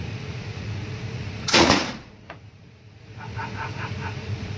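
A single gunshot from a machine gun fired one round at a time, about two seconds in, echoing briefly, over a steady ventilation hum. A light click follows about half a second later.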